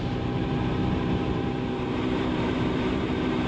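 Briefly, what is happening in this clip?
Helicopter engine and rotor noise heard inside the cabin: a loud, steady drone with a high whine, its tones shifting abruptly a few times.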